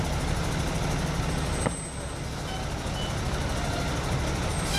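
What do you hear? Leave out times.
A large truck's engine idles with a steady low rumble.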